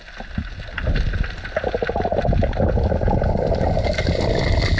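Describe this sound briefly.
Underwater sound around a free-diver's camera: scattered clicks and crackles near the seabed.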